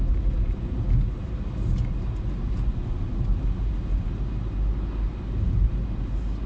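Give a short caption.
Car driving along a road, heard from inside the cabin: a steady low rumble of engine and tyres.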